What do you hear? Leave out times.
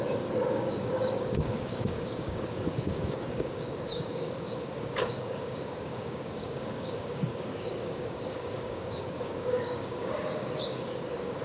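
A dog barking.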